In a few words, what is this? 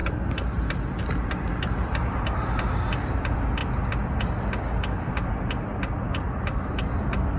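hazard flasher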